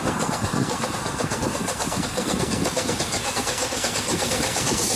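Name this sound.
steam train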